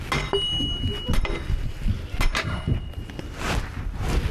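Heavy metal clanks: three sharp strikes about a second apart, each leaving a brief metallic ring.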